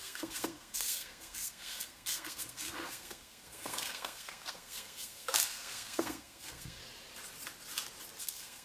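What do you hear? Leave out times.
Thin sheets of hand-rolled baklava dough rustling and crinkling in short, irregular bursts as they are handled and smoothed into a metal baking tray.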